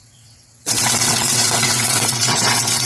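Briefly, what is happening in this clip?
Stick welding arc on steel angle iron.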